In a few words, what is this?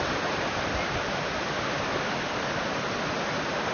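water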